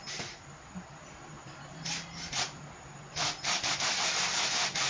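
Cordless drill driving screws into a particleboard cabinet panel: a few short bursts, then a longer continuous run of about two seconds near the end, with a gritty, rasping noise.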